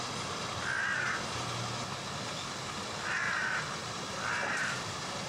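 A crow cawing three times, harsh calls each about half a second long: about half a second in, then twice close together near the middle and later. Underneath is a steady hiss.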